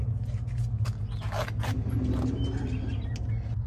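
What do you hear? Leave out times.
Scattered light metallic clicks and clinks of a 3/4-inch wrench on the brake adjusting bolt of a 1954 Allis-Chalmers WD45 tractor. The wrench is fitted and turned clockwise to take up the brake clearance until the brakes start to drag. A steady low hum sits underneath.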